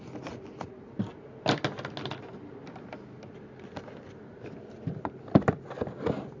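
Shrink-wrapped cardboard card boxes being handled and set down on a table: scattered light knocks and rustles, the loudest near the end.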